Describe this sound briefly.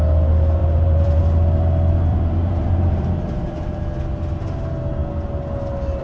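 Irisbus Citelis city bus running on its Iveco Cursor 8 diesel and ZF Ecomat automatic gearbox.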